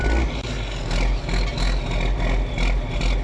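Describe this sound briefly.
John Deere 4640's six-cylinder diesel engine running steadily with a low rumble just after being started.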